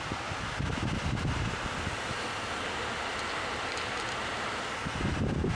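Steady rushing hiss of air, with low rumbling on the microphone about a second in and again near the end.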